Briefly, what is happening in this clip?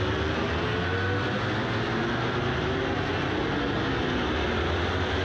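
MotoGP racing motorcycles passing one after another at speed, a loud continuous blare of engines with pitches sliding up and down as the bikes go by and change gear.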